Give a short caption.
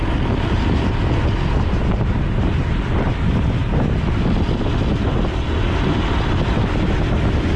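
Honda Super Cub C125's single-cylinder engine and exhaust running on the move, with wind buffeting the microphone.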